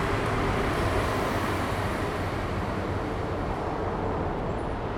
Zhangcao Rd., Changhua City - below the high-speed road
under the high-speed road, Traffic sound
Zoom H2n MS+XY